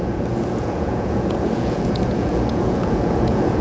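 Low, steady room hum, with a few faint small ticks.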